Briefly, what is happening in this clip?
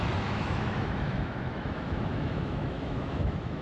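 Wind buffeting the microphone over a steady low rumble of riding, with three louder hissing swells spread through.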